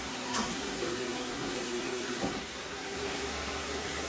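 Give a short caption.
Steady hum of a powered-up Femco HL-55S CNC lathe at rest, made up of a few held tones.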